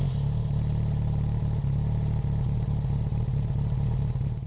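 Motorcycle engine running loud and steady at a constant speed, with a brief bright burst of noise at the very start, fading out near the end.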